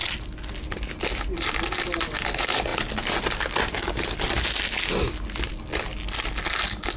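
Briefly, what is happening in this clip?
Foil trading-card pack wrappers crinkling and tearing as packs are torn open by hand, in irregular bursts with short lulls between.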